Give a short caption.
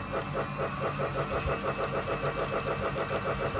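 Battery-powered Mickey Mouse toy steam locomotive running under remote control, freshly repaired.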